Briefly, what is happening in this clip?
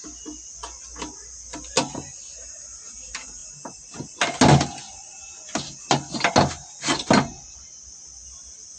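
Scattered clicks and knocks of metal parts being handled as a power amplifier's channel module, an aluminium heatsink with its circuit board, is fitted back into the steel chassis.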